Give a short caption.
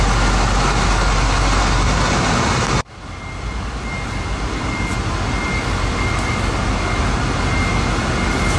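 Steady engine-like rumble and hiss of machinery around a warehouse loading dock.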